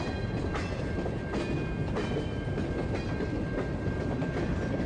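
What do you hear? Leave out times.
Freight train of covered hoppers and tank cars rolling past close by: a steady rumble of steel wheels on rail with frequent clicks as the wheels cross rail joints, and a faint steady high tone over it.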